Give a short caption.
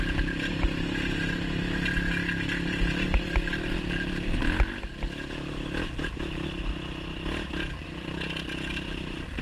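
Motorcycle engine running, its revs rising and falling now and then, with clattering over the top.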